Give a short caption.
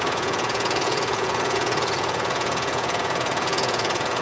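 Super 8 film projector running: a steady mechanical whirring and clatter from the film transport, with no other sound.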